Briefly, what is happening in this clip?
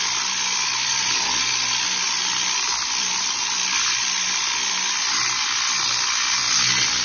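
Compressed-air Tornador cleaning gun blasting air and cleaning solution.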